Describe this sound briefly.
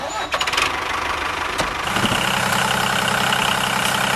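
Diesel tractor engine running.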